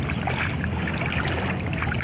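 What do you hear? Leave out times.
Shallow water splashing and sloshing as someone wades and gropes with their hands, with short irregular splashes.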